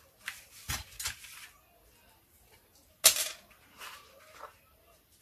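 Cardstock photo frames being handled and pressed flat on a table, with a few light taps and one sharp click about three seconds in.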